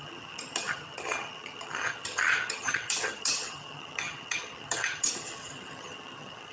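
Steel spoon scraping and clinking against a stone mortar and a clay bowl while mashed eggplant is scooped across: a run of short clinks and scrapes starting about half a second in, the loudest near the middle.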